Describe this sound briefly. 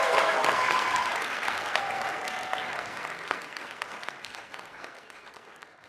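Audience applauding.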